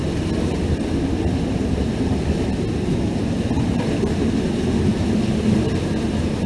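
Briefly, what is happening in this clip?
Cave stream rushing over rocks: a steady, low rush that grows louder as a small cascade pouring between boulders is approached.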